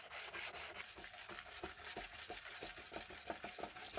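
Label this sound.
sanding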